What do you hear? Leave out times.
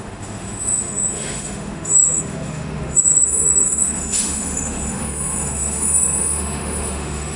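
Gillig Low Floor transit bus pulling in at a stop, its engine running steady and low.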